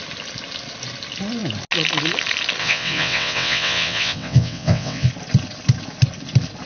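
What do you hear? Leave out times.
Fish frying in hot oil in an aluminium kadai.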